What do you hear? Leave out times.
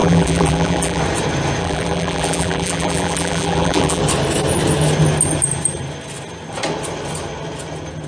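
Hardinge HLV lathe running with a steady hum, and light clicks and rattles from the carriage and handwheels as they are worked during threading passes.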